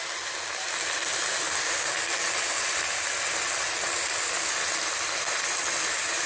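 Crab masala sizzling in a hot pan: a steady hiss that cuts off suddenly near the end.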